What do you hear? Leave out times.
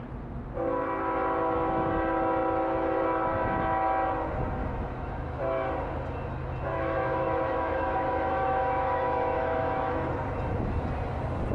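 Nathan K5HL five-chime air horn on a CSX GE ES44AC locomotive, blowing a series of long and short blasts as the coal train approaches.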